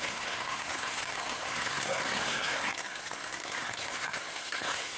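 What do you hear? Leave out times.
Paneer in tomato-chilli sauce sizzling in a steel frying pan on a portable butane gas stove, with a metal spoon scraping and clinking against the pan as it is stirred.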